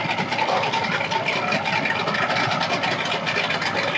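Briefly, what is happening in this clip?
200-horsepower Mercury outboard motor on a small speed boat running.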